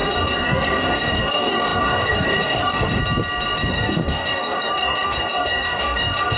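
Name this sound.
level crossing bell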